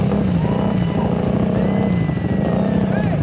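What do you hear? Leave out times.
An ATV engine running, its pitch rising and falling slightly.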